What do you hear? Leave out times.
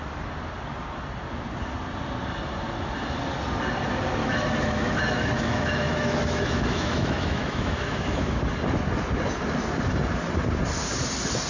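NJ Transit commuter train moving through the station.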